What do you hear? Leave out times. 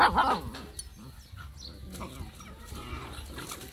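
Puppies play-fighting and barking.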